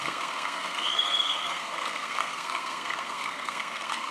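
Audience applauding steadily, with a short whistle about half a second in.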